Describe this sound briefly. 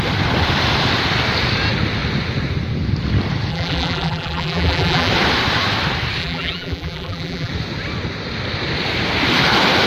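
Small waves breaking and washing up a sandy beach.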